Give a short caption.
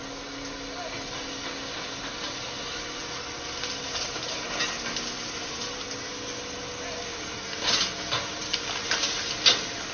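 Tracked hydraulic excavator running and working its arm, with a steady mechanical whine.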